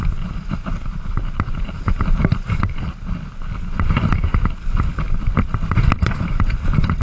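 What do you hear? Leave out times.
Mountain bike ridden fast over a rough dirt trail.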